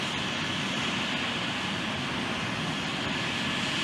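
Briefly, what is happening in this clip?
Eurocopter EC135 helicopter running on the ground, its twin turbines whining steadily over the rush of the turning main rotor and fenestron.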